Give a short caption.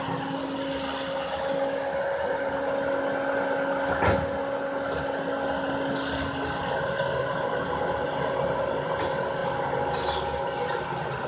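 Compact track loader running steadily, its engine and hydraulics giving a constant whine, with a lower tone that comes and goes as the lift arms work.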